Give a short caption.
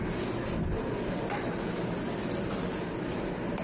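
A hand mixing dry powdered semolina and sugar in a steel bowl: a faint steady rustle with a few light clicks against the bowl.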